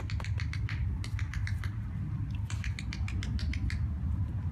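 A person making rapid clicking sounds to call a puppy, about seven clicks a second in three quick runs that stop about four seconds in, over a low steady hum.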